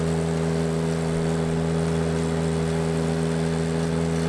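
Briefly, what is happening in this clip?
Ventrac compact tractor with a front mower deck, its engine running steadily at constant speed with an even, unchanging drone.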